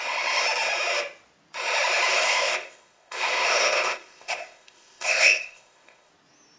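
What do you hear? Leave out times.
A hand tap turned with a tap wrench, cutting a thread into a metal bar held in a vise.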